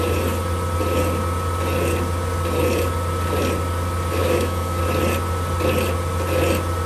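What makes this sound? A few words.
file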